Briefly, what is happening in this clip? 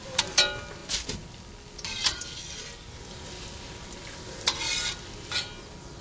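Sopapillas deep-frying in hot oil with a steady sizzle, while a wire mesh skimmer clinks against the stainless steel pan again and again as the puffed pastries are lifted out.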